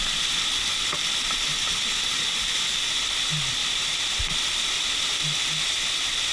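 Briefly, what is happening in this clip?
Waterfall rushing beside the rappeller, a steady hiss of falling water, with a few brief low sounds now and then.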